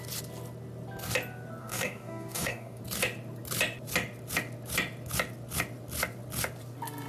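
Kitchen knife chopping an onion on a wooden cutting board: about a dozen sharp knocks of the blade on the board, roughly two a second, starting between a half and one and a half seconds in and stopping about six and a half seconds in.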